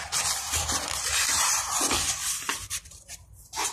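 A glossy picture-book page being turned by hand: paper rustling and sliding for about two and a half seconds, loudest halfway through, followed by a few light clicks.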